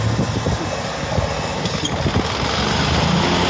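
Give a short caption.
Road traffic: a steady low engine hum.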